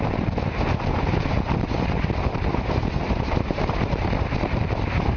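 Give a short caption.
Motorcycle cruising at highway speed: steady wind rush over the bike-mounted camera's microphone, mixed with the engine and road noise.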